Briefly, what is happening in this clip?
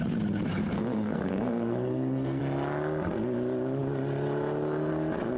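Mitsubishi Lancer Evolution rally car's turbocharged four-cylinder engine running hard under acceleration.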